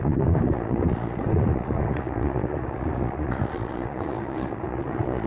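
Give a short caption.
Steady hum of distant city traffic with light wind on the microphone.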